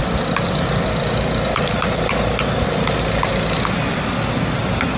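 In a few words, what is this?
clinks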